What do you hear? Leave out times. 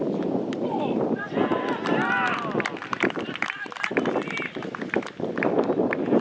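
Footballers and onlookers shouting and calling out across an open pitch.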